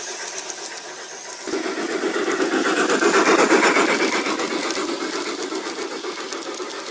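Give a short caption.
Large-scale model passenger train rolling past on outdoor garden-railway track: a steady, rapid clatter of metal wheels on the rails.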